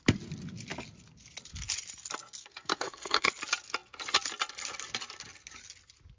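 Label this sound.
fire alarm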